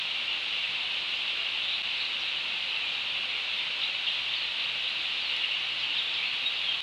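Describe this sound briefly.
Steady outdoor background hiss, high-pitched and unchanging.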